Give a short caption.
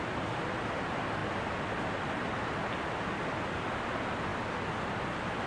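Steady rushing of falling water, an even roar that does not change.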